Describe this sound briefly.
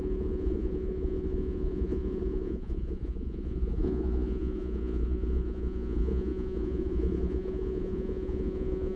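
Kawasaki Ninja ZX-10R's inline-four engine running under way, its pitch rising and falling with the throttle.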